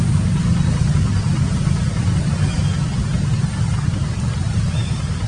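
A steady low rumble, with a couple of faint short high tones about two and a half and five seconds in.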